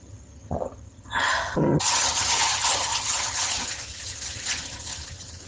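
Thin disposable plastic glove crinkling and rustling as it is pulled on and worked over the hand. A heavy thump about one and a half seconds in, likely the glass beer mug set down on the table, comes just before the crinkling starts.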